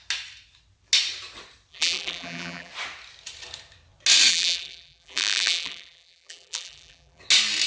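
Socket ratchet clicking in repeated short bursts as connecting-rod cap bolts on a Chevy Colorado 2.8 short block are turned through their final angle tightening, the bolts lubed. The loudest strokes come in the second half.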